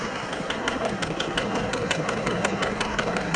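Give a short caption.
The engine of a 1909 Daimler TB22 veteran car idling.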